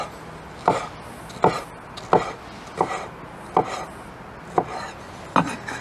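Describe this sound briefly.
A kitchen knife dicing tomato flesh on a cutting board.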